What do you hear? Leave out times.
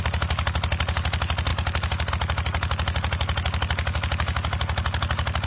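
Engine of a crawler rotary tiller running steadily under load while its tines churn soil, with a fast, even pulsing.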